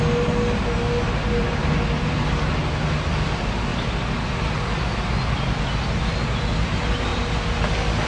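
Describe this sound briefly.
Caterpillar hydraulic excavator's diesel engine running steadily under load as it digs.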